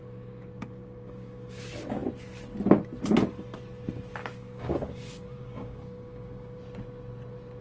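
A screwdriver scrapes and knocks against a screw and the sheet-metal heatsink bracket of a CRT TV power-supply board. A cluster of short scrapes and clicks comes in the middle, over a steady background hum.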